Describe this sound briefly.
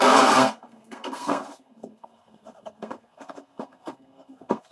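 Hand tools working metal parts in a truck's rear wheel well: scattered clicks and rattles.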